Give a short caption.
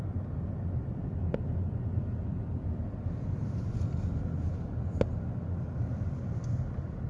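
Steady low rumble of a car's engine and tyres heard from inside the cabin while driving slowly.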